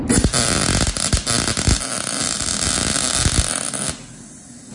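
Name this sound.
MIG welder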